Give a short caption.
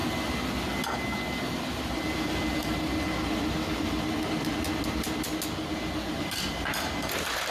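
Steady mechanical hum with a thin high whine, broken by scattered clicks and knocks.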